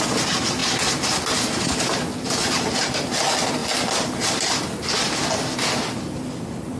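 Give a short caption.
Paper pieces of an IQ lamp rustling and rubbing against each other as they are bent and slotted together by hand, in irregular bursts with small ticks.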